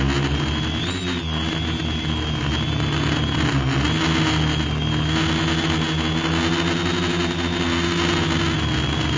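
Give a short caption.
Small radio-controlled aircraft's motors and propellers heard from the camera mounted on it: a steady high whine over a lower buzz.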